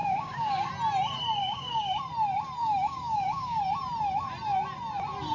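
Ambulance siren sounding a fast yelp: its pitch jumps up and slides back down about three times a second, without a break.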